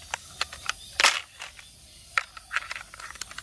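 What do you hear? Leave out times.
Plastic toy train track pieces clacking against each other as they are gathered by hand and dropped into a plastic basket, a string of sharp irregular clicks.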